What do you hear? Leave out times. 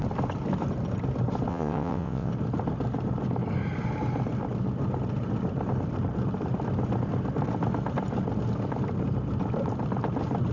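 Small boat's outboard motor idling steadily with a low, even hum.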